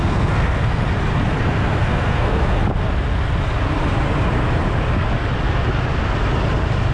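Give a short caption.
Steady rush of wind over the microphone with road and traffic noise, heard from a motorbike riding through city traffic. The low rumble is heaviest, and a faint engine or vehicle tone passes through now and then.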